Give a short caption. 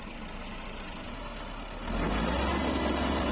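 Massey Ferguson 385 tractor's diesel engine running steadily.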